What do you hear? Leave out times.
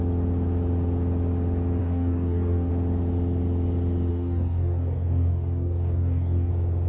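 A Mooney M20F's 200 hp Lycoming IO-360 four-cylinder engine and propeller running hard through takeoff and climb-out, heard from inside the cockpit. It is a loud, steady drone with a deep hum, and its higher tones shift slightly in pitch a couple of times.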